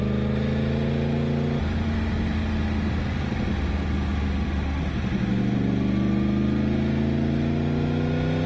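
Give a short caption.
Yamaha MT-10's inline-four engine under way.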